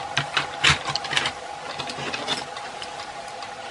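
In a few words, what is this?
handling noise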